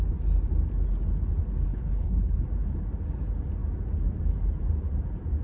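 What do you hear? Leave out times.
Car driving along town streets, heard from inside the car: a steady low rumble of engine and road noise.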